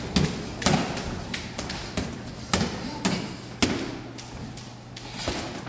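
Boxing gloves landing punches during close-range sparring: an irregular series of sharp thuds, several close together near the middle.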